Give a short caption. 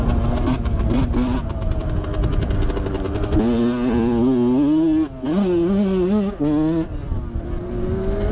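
Dirt bike engine under way, revving up and easing off over and over, with wind buffeting the microphone.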